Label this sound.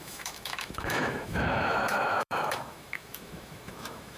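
computer mouse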